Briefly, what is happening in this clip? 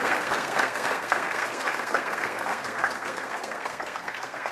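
Audience applauding.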